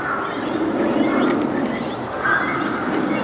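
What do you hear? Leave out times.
Waterfowl calling at intervals among many short chirps from small birds.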